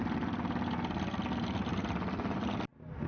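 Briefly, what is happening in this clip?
Motorcycle engine idling loudly, a dense, rapid, even pulsing over a steady low hum.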